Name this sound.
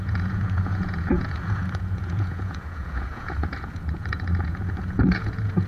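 skis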